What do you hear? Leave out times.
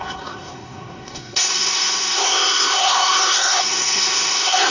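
Cordless angle grinder with a thin cutting disc running with a steady whine while it cuts through a thin plastic bottle.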